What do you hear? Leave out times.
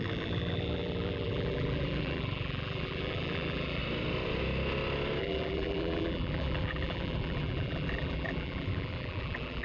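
Small motor scooter engines buzzing as they ride.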